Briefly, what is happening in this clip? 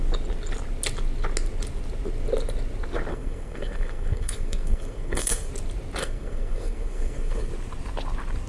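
A person chewing a mouthful of spicy instant ramen noodles, with many small wet clicks and smacks of the mouth.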